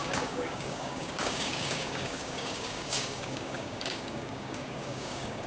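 Supermarket ambience: a steady low hum under scattered sharp clicks and knocks from a shopping cart and glass cooler-case doors being handled.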